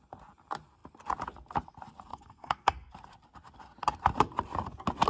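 Plastic clicks, knocks and scraping as a gloved hand pries and wiggles a stiff snap-on plastic cover off a truck's under-hood fuse box, coming thickest near the end.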